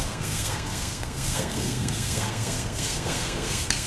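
Paint roller on a long pole rubbing back and forth over a rough concrete floor, laying on a coat of paint. It makes a rasping swish in an even rhythm of about two to three strokes a second, over a steady low hum.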